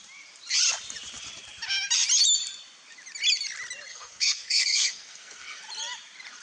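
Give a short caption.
A flock of parrots, rainbow lorikeets and crimson rosellas, squawking at a feeder.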